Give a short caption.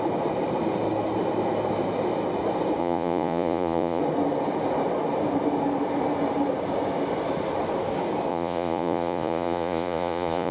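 Train running along the track.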